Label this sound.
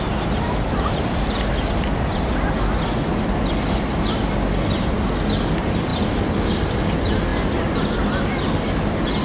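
footsteps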